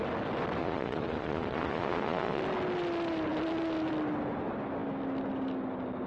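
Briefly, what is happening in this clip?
Onboard sound of a 2007 Honda CBR600RR's inline-four engine running hard at race pace, its pitch climbing and falling slowly with throttle and speed.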